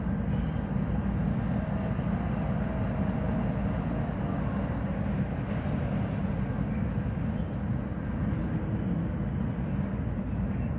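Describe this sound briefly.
Steady low mechanical rumble, with faint thin tones over it and no distinct knocks or bangs.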